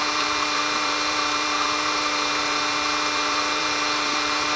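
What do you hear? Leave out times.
Steady mechanical hum at a fixed pitch with many overtones, picked up underwater.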